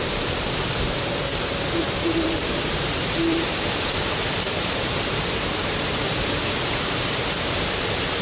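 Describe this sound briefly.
Great horned owl hooting.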